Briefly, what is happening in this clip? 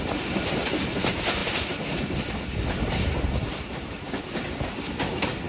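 Passenger train coaches running on jointed track, heard from an open doorway: a steady rolling rumble of wheels on rails with irregular clicks as the wheels pass rail joints.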